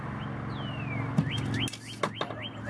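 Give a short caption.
A small bird calling.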